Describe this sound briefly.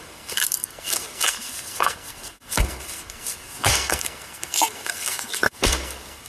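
Axe chopping wood.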